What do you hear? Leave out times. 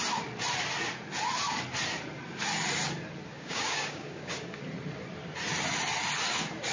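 Small electric gear motors of a homemade PVC-pipe model excavator whirring in many short stop-start bursts, a whine that rises and falls in pitch, as the model drives on its tracks, turns and moves its arm under remote control.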